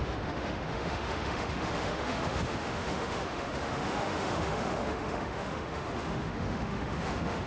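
Steady wind rush on the microphone of a moving Hero Splendor Plus motorcycle, mixed with its 100 cc single-cylinder four-stroke engine running at road speed.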